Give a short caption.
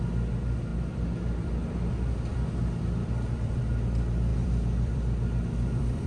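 Tractor engine running steadily while powering a Teagle straw blower, the machine's rotor and fan adding a constant rushing noise as it throws chopped straw out of its spout.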